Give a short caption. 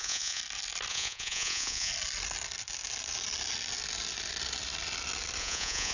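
A dense crackling hiss that starts suddenly out of silence.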